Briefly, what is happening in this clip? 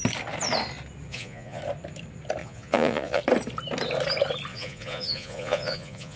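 Water from a hose running and splashing over plastic toy vehicles as they are rinsed of mud, with knocks of the plastic toys being handled. Birds chirp in the background.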